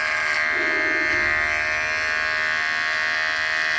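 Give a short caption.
Electric hair clippers buzzing steadily as they cut through a long, thick beard.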